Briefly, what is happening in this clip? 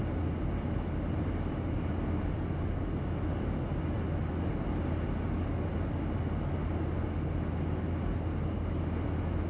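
Steady in-flight cabin noise of a Boeing 737-800 heard from a window seat over the wing: its CFM56-7B turbofans and the airflow make a strong low hum under an even rush, unchanging throughout.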